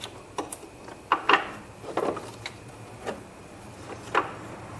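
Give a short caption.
Irregular clicks, knocks and rattles of hand work as the battery hold-down bracket is fitted back down at the base of the car battery, over a low steady hum.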